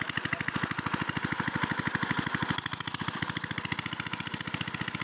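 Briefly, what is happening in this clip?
Small stationary engine driving a portable water pump, running steadily at constant speed, with water gushing from the pump's discharge pipe.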